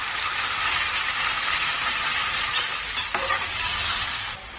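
Paneer cubes sizzling as they shallow-fry in hot oil in a steel pan, stirred with a spatula, with a single knock about three seconds in. About four and a half seconds in the sizzle drops suddenly to a quieter hiss.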